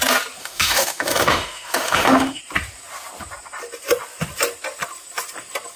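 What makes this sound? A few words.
wood chopping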